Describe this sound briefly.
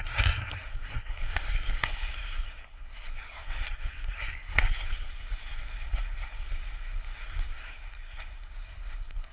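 Skis hissing and scraping over snow during a steep descent, under heavy, gusty wind rumble on the camera's microphone, with occasional short clicks.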